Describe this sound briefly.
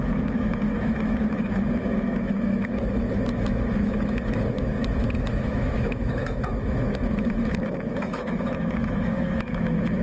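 Renault 5 GT Turbo rally car's turbocharged four-cylinder engine, heard from inside the cabin, running hard at high revs. Its pitch steps up and down as the car accelerates and slows.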